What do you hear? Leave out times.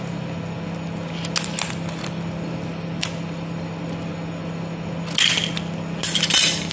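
Scissors snipping through a plastic drinking straw: a few light clicks.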